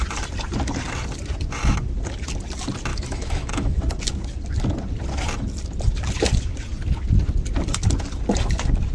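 Low wind rumble and water moving against a small boat, with scattered small clicks and knocks as fishing line and tackle are handled.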